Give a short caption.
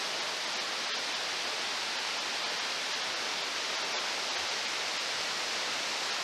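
Small waterfall spilling over mossy rock into a pool.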